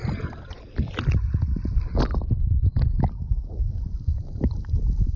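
Water sloshing and gurgling around a camera dipped at and just below the surface beside a boat hull. It sounds muffled and low, with scattered sharp clicks and pops.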